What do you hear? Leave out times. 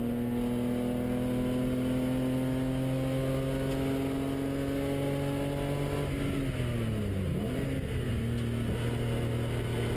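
BMW car engine heard from inside the cabin, pulling hard on a race track.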